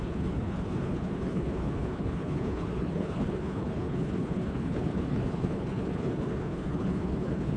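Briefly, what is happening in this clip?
Fire apparatus engines running steadily at a crash scene: a constant low drone with no change in pitch.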